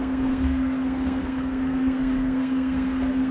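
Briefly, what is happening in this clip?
CZ Loko DualShunter 2000 hybrid shunting locomotive standing with its equipment running: one steady, even hum that does not change pitch, over a low uneven rumble.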